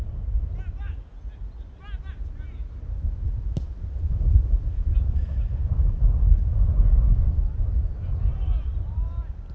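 Wind buffeting the camera microphone in a steady low rumble, with players' distant shouts on the pitch early and near the end, and a single sharp knock about three and a half seconds in.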